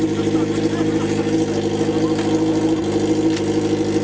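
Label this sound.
motorcycle engine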